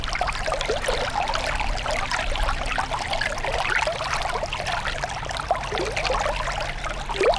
river Drava, Dvorjane - alluvial tree waves